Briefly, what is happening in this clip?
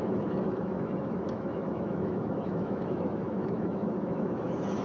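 Dump truck's diesel engine and road noise, a steady low drone while the truck drives.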